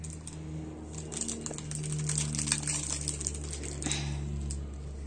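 Wrapper of a bar of soap crinkling in a toddler's hands as she squeezes and picks at it: a long irregular run of small crackles.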